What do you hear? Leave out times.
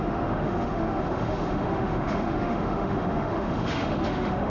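Steady cabin noise of an Airbus A350 airliner in flight: an even, unbroken rush of engine and airflow noise at a constant level, with a few faint clicks.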